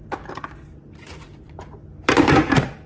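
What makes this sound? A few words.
salad spinner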